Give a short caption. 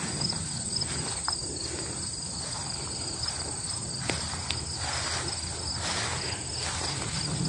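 Steady chorus of insects, a continuous high shrill trill, with occasional soft rustles and footsteps in the undergrowth.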